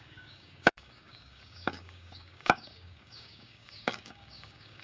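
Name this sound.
cleaver chopping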